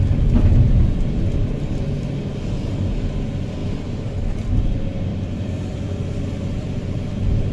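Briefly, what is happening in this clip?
Hydraulic excavator's diesel engine running steadily with a low rumble, heard from inside the cab while the bucket digs sand.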